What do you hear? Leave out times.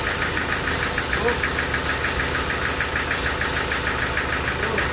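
Homemade portable sawmill running steadily while teak is fed through it: a continuous mechanical drone with a fast, even pulse.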